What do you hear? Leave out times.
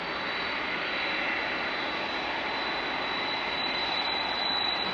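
Jet engines of a Boeing 747-400F freighter running at taxi power: a steady rushing noise with a thin high whine.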